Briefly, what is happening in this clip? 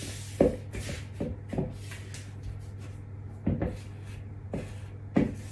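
A spatula scraping and knocking irregularly against a mixing bowl while stirring crumbly flour-and-ghee shortbread dough.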